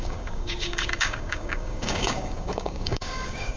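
A few light clicks and taps of hand work on a small outboard motor's engine as bolts are fitted, over a low steady hum.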